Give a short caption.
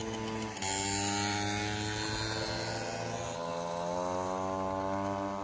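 Several small motorcycles lapping a tight circuit, their engines revving up and down through the corners, sometimes more than one at once.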